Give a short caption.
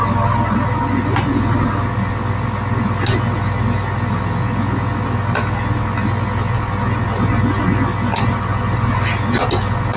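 Computer mouse clicking.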